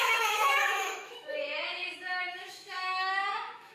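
Young children singing together, several voices, with long held notes.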